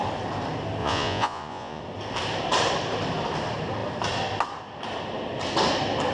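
Hockey play on a rink: a steady scraping rumble of skates, broken by sharp stick-and-puck clacks, the two loudest about a second in and just under four and a half seconds in.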